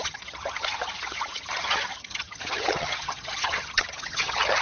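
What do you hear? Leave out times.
Hands digging and sweeping through thick, watery mud: continuous wet squelching and sloshing, with many small slaps and splatters.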